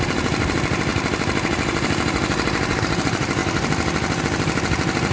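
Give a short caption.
Engine of a bored pile soil-drilling rig running steadily, with a rapid, even beat.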